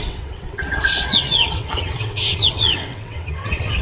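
Birds calling in the background: short, high chirps that slide downward, often in pairs, repeated about once a second, over a low rumble.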